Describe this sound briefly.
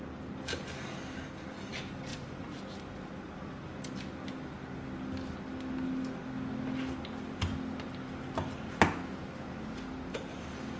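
A chef's knife cutting through peeled pineapple and knocking on a wooden cutting board.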